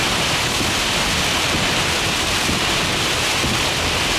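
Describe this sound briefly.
Heavy downpour hitting a car's windshield and roof in strong wind, heard from inside the car: a loud, steady, dense hiss that hardly changes.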